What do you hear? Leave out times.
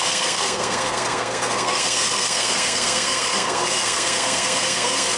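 Benchtop drill press running with a steady motor hum while a dowel-cutting bit is fed slowly into very hard ash, giving a continuous grinding cut.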